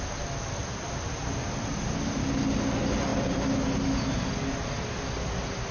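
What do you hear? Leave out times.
Outdoor summer ambience.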